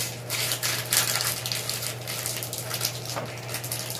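Pokémon trading cards and foil booster-pack wrappers being handled, giving irregular crinkling and rustling, over a steady low hum.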